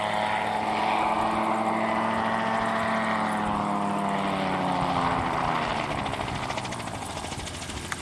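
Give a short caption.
ELA-07 autogyro's engine and pusher propeller drone steadily, the pitch sliding up and down as the machine passes and turns.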